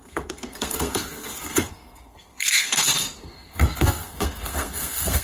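Cardboard box being opened: a safety box cutter slitting the tape along the seam with quick light clicks, then a brief scraping rustle of cardboard flaps and two dull thumps about four seconds in.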